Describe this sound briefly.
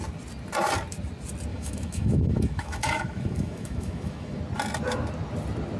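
Handling sounds of potting a succulent: a wooden stick scraping and poking gritty substrate into a small ceramic pot.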